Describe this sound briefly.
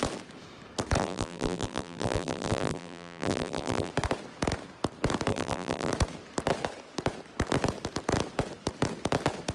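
Consumer fireworks going off in rapid succession: a fast, irregular string of bangs, pops and crackles from ground fountains and aerial bursts.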